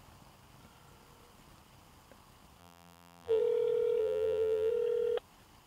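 Outgoing phone call's ringback tone played through a smartphone's speaker: one steady ring lasting about two seconds, starting just past halfway through after near silence. It means the call is ringing at the other end and has not yet been answered.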